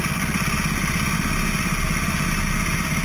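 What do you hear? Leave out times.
Go-kart engine running steadily at an even pace, with no clear revving up or down, picked up by a helmet-mounted camera along with wind and track rumble.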